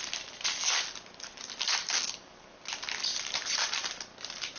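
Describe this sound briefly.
Foil wrapper of a Magic: The Gathering booster pack crinkling and tearing open in a series of sharp rustles.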